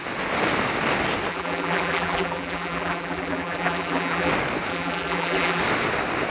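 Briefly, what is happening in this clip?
Steady rushing wind noise on the microphone of a mountain bike moving fast along a gravel track, mixed with the rumble of knobby tyres rolling over the gravel.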